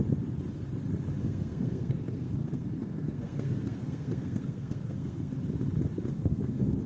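Several single-cylinder trials motorcycles running at idle together, a steady low chugging.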